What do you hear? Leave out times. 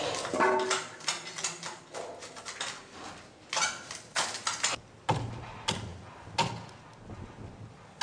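Irregular knocking and clattering of hand assembly work on steel-framed prefab wall panels.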